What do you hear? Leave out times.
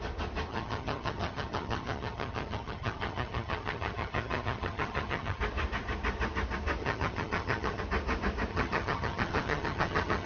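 Ivatt Class 2MT 2-6-2T steam tank locomotive approaching under steam, its exhaust beating in a rapid, even rhythm that grows louder as it nears.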